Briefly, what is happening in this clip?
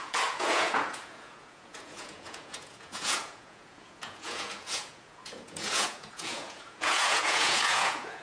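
Steel trowels scraping thinset mortar: a notched trowel spreading it along the edge of a shower board and a margin trowel loading it, in a string of irregular short scrapes.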